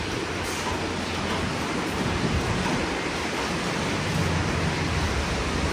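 Steady hiss of falling rain, even throughout.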